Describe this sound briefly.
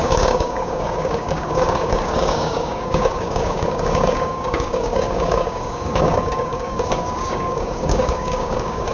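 Electric mixer running at low speed, beating cream cheese, butter and powdered sugar into frosting: a steady motor whine with scattered clicks.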